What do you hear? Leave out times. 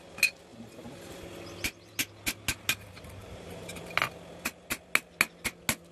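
Hand-hammer blows on a hot steel axe head and on a drift at a blacksmith's anvil, forging an axe from a leaf spring. The strikes come irregularly, sometimes in quick runs.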